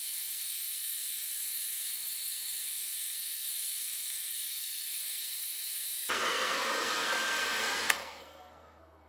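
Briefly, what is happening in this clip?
Hand-held hair dryer blowing on a clay pot on the spinning potter's wheel, a steady rushing noise with a faint whine.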